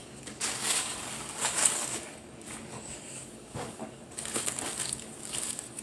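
Paper towel being crumpled and rustled close to the microphone, in two spells of crinkling, the first about half a second in and the second about halfway through.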